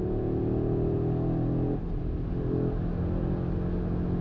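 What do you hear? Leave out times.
Audi RS3's 2.5-litre five-cylinder engine driven hard on a race track, its pitch climbing through each gear and dropping back at the shifts several times.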